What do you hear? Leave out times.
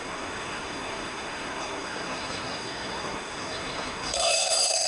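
Small birds chirping in quick, short phrases over a steady background of outdoor noise.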